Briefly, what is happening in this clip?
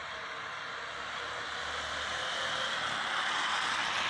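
Road traffic.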